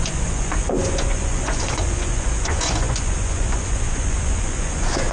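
Scattered light metallic clicks and knocks of hand tools and parts being handled under an RV's front suspension, with one sharper knock about a second in and small clusters of clinks later.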